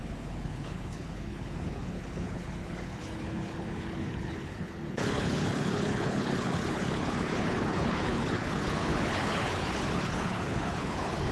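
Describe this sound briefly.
Outdoor traffic sound: a pickup truck's engine running and its tyres rolling as it drives slowly through a gateway, over a steady wash of road noise.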